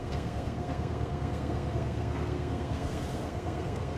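Engines of a Z-Tech 2800 ASD tug running, a steady low rumble with a faint steady whine, heard inside the wheelhouse.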